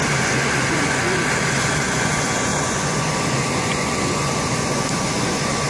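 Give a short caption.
Steady low hum over a constant background noise, like a ventilation unit or distant traffic.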